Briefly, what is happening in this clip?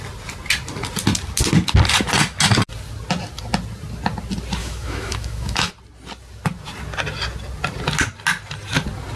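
Small flat-blade screwdriver prying at the seam of a plastic USB charger case: irregular scrapes and sharp clicks as the blade works into the joint, which is hard to open.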